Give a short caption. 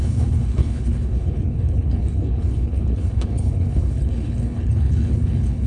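Dodge Ram pickup's engine running, heard from inside the cab as a steady low rumble that swells a few times.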